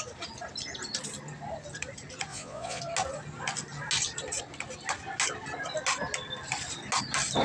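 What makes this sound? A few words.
cutlery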